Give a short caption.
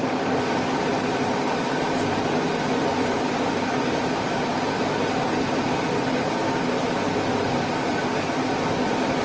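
Steady mechanical hum and hiss that does not change.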